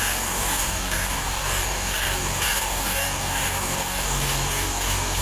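Flexible-shaft porting grinder running steadily, spinning an intake/exhaust valve against its seat in a motorcycle cylinder head to lap it with fine valve-grinding paste. A gritty rasp from the paste pulses about twice a second over the motor's hum.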